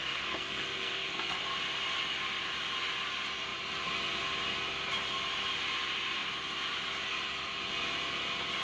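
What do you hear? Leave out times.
Sawmill band saw running steadily and cutting through rubberwood, a continuous noise with a few held tones underneath and no break.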